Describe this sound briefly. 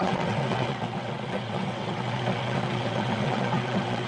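Food processor motor running steadily, blending carrots, onions and celery with olive oil into a sofrito.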